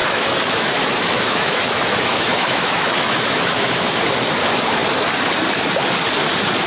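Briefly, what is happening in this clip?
Steady rush of a flowing stream, running on without a break.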